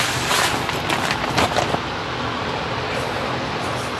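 Handling noise: a run of short, crackly ticks and rustles from the plastic bag of sodium nitrate crystals and the glass beaker being moved, over the first two seconds, then only faint background.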